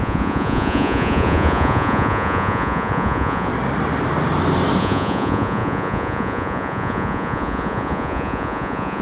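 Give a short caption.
Road traffic on a city street, with vehicles passing close by.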